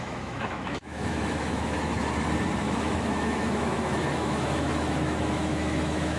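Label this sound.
excavator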